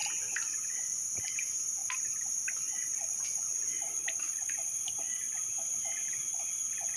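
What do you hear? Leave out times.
Water sloshing and splashing in a shallow, slow forest stream as someone moves through it.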